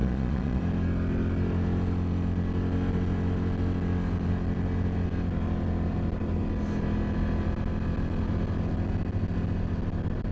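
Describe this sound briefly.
ATV engine running steadily at low speed while crawling along a rough woods trail.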